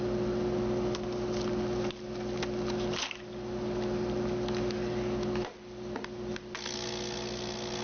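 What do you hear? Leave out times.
Ultrasonic cleaner running with a steady electrical buzz.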